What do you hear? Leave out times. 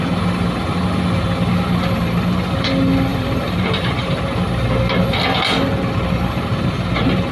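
Sumitomo hydraulic excavator's diesel engine running steadily as it digs and loads a dump truck. Several sharp clunks and knocks.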